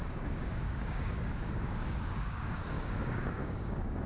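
Wind buffeting the camera microphone: a steady, loud low rumble with no breaks.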